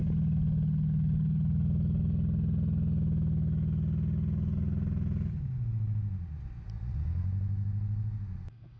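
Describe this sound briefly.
An off-road vehicle's engine revving hard on a sand-dune climb.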